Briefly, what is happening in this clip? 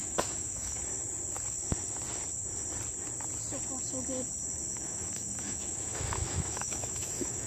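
Steady, high-pitched drone of insects, with footsteps and rustling through dry leaf litter and twigs. There are scattered light knocks and clicks.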